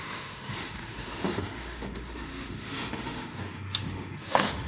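Whiteboard duster rubbing and wiping across a whiteboard, with a couple of sharp knocks near the end.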